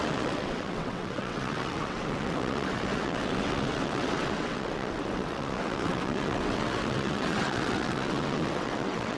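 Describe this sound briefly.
Small waves breaking and washing up a sandy beach at the water's edge.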